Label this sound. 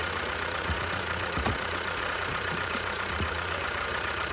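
motor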